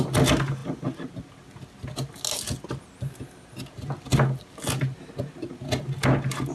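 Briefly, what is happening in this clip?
Knife carving a hardwood log by hand: short, irregular scraping cuts as the blade shaves off chips and curls, with occasional sharper clicks.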